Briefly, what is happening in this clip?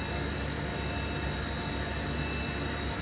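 Okuma MA-550VB vertical machining centre running with its flood coolant and through-spindle coolant spraying: a steady rushing spray over a low hum, with a steady high whine.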